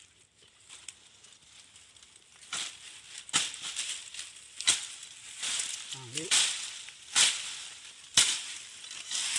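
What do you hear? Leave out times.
Hand tool chopping into the fibrous base of a wild date palm clump.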